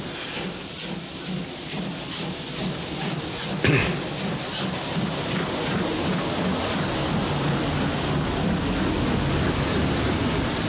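DB class 012 three-cylinder steam locomotive pulling its train away from a station, with regular exhaust beats over a steady hiss of steam, slowly growing louder.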